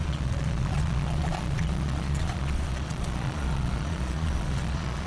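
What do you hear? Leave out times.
Scattered small clicks and crackles of macaques cracking peanut shells and chewing, over a low steady outdoor background rumble.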